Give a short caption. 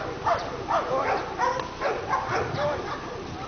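A dog during bite work, making a string of short, pitched calls that bend in pitch while it grips and tugs a bite sleeve.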